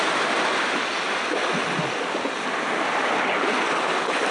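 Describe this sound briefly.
Ocean surf breaking and washing up the beach.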